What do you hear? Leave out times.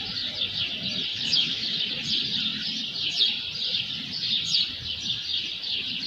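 Dawn chorus of many small songbirds chirping at once: a dense, unbroken chatter of short high chirps over faint low background noise.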